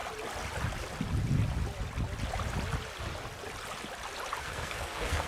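Wind buffeting the microphone in irregular gusts, over small waves lapping on open water.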